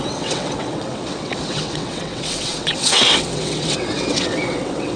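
Cherry tree branches and leaves rustling faintly as ripe cherries are picked by hand, with small ticks and one short, sharp burst about three seconds in.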